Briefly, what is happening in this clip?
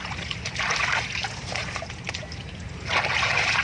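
Hands and a plastic basket splashing and sloshing through shallow muddy water in irregular bursts, while fish are caught by hand.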